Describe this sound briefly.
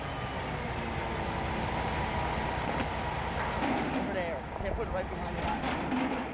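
A fire truck's engine running at the fire scene.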